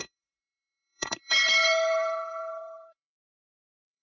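A few short clicks, then a single bell-like ding that rings for about a second and a half and fades away.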